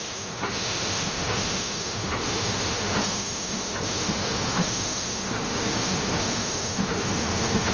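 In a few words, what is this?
steam locomotive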